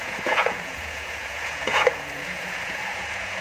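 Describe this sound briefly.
Noodles and vegetables sizzling in a wok as they are tossed with metal utensils.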